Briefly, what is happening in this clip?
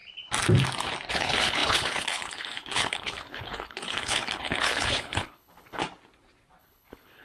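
A Velcro pouch flap ripped open in a few quick rasps.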